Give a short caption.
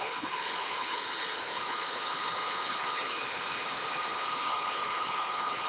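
Handheld hair dryer switched on, running with a steady rush of air and a high motor whine.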